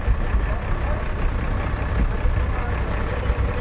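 Diesel engine of a MAN fire engine carrying a Magirus turntable ladder, running at low revs as the truck rolls slowly forward: a steady low rumble.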